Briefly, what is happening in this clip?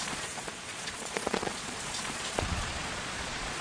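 Rain falling, a steady hiss that shifts abruptly in loudness and tone several times.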